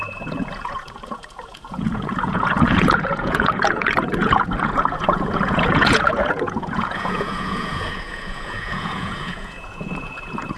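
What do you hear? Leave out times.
Scuba breathing heard underwater.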